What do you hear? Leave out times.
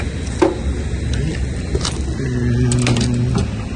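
Scattered sharp clicks and knocks.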